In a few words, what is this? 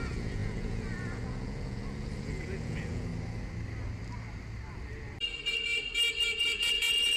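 scooter horn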